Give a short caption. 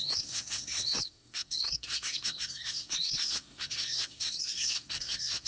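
Bird-lure (pikat) recording of a crowd of small birds chirping and calling at once.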